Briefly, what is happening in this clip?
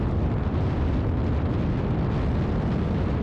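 Wind buffeting the microphone of an Aerolite 103 open-cockpit ultralight in steady cruising flight, with the aircraft's engine running steadily underneath.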